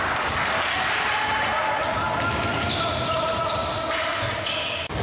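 Basketball game sound in a large gym: a ball bouncing on the hardwood court, with players' voices echoing around the hall.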